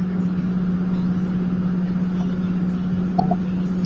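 Steady low hum inside a car cabin, with faint, scattered, brief scratchy ticks from a hand handling the phone.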